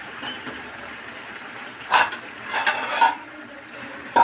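Sharp clinks and clatter of a utensil against a metal cooking pan: one about two seconds in, a cluster around three seconds, and one more near the end. Under them runs a faint steady hiss from the hot pan.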